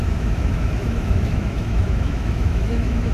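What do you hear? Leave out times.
Airport apron bus driving, heard from inside the passenger cabin: a steady low engine and road rumble.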